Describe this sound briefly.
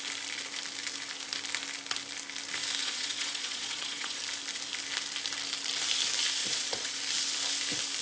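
Chilli spice paste for rendang sizzling in hot oil in a non-stick frying pan, stirred with a wooden spatula that scrapes and taps the pan.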